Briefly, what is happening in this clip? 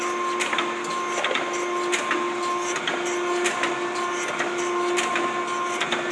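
Okamoto 12x24 surface grinder running, its spindle turning smoothly and sounding good.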